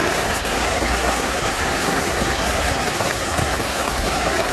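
Heavy rain pouring onto a flooded street with floodwater rushing: a steady, dense hiss that holds level throughout.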